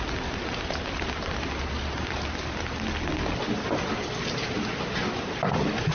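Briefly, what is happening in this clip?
Steady light rain pattering, with scattered small ticks.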